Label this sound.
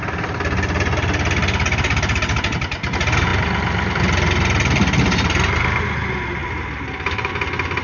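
tractor engine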